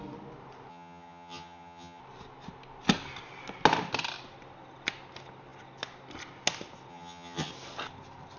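Scattered taps and knocks from a flooring plank being scored with a utility knife and handled on a plywood subfloor, with a short scraping rasp about four seconds in.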